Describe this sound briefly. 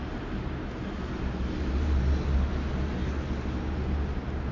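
City street traffic.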